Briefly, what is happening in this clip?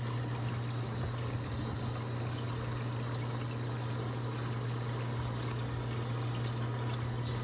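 Reef aquarium water trickling and splashing over a steady low pump hum.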